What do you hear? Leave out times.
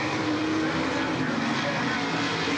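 Dirt modified race cars racing on a dirt oval, their V8 engines running together in a loud, continuous drone whose pitch rises and falls as the cars accelerate and pass.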